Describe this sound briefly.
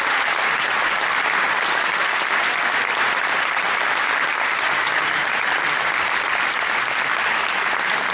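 A large audience applauding steadily, a dense, continuous clapping that keeps an even level throughout, as the orchestra takes its bows.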